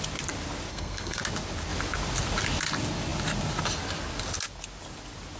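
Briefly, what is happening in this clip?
Scissors snipping and trimming the stiff edge of a dried book-paper and PVA glue shell: scattered sharp snips and clicks.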